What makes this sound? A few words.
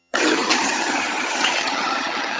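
bus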